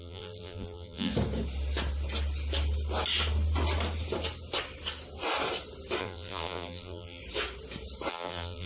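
Metal spoon stirring oil into flour in a stainless steel bowl: a run of short, irregular scrapes starting about one and a half seconds in, over a low steady hum.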